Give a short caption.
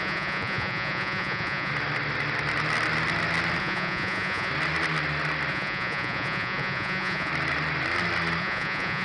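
Dromida Ominus FPV quadcopter's electric motors and propellers buzzing steadily, heard up close from its onboard camera. The pitch wavers up and down as the throttle changes.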